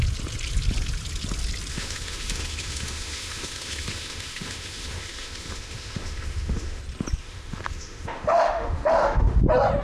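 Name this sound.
dog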